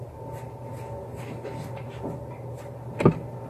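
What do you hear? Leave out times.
A few sharp knocks and taps of a marker against a whiteboard as someone writes.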